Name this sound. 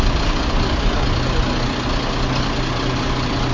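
car engine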